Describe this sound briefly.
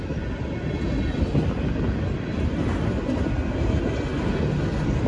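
Freight train tank cars rolling past at steady speed: a continuous low rumble of steel wheels on the rails.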